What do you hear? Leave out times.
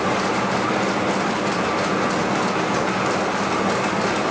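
Steam-driven vintage sawmill machinery running steadily, a dense rattling mechanical noise with a steady low hum and a click or two.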